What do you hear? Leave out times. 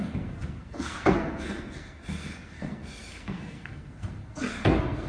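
Thuds and knocks from a steel pull-up rig and a wooden plyo box as an athlete does pull-ups.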